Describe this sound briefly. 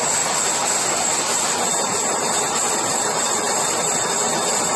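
Gear hobbing machine running, its hob cutting the teeth of a helical steel gear: a steady, even mechanical cutting noise.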